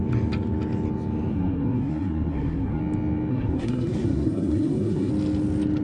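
A steady motor drone holding an even pitch, with a few faint clicks over it.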